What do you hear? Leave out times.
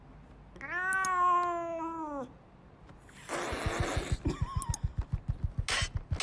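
A domestic cat meowing.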